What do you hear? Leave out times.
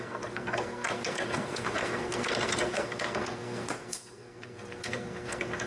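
Irregular light metallic clicks and clinks as a mounting bolt is worked out of an ATV's front brake caliper.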